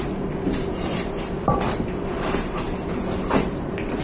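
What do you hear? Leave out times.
Light taps, knocks and rubbing as foam pads and a wooden board are handled and pressed together in a Kydex foam press.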